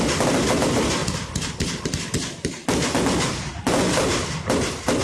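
Fireworks display: aerial shells bursting in quick succession amid dense crackling, with new loud volleys starting about three seconds in and again a second later.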